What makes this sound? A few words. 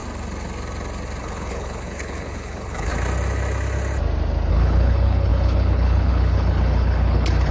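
tractor engine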